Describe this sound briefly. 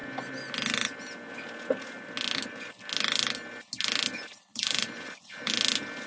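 Small handheld grinder being twisted back and forth to crush pressed eyeshadow into loose powder.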